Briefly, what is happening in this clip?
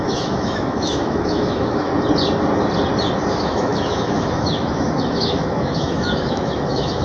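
A bird chirping.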